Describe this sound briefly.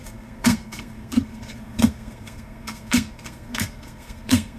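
Trading cards being flipped one after another through a stack in the hands, giving an irregular run of sharp clicks and snaps, a few of them louder, over a faint low hum.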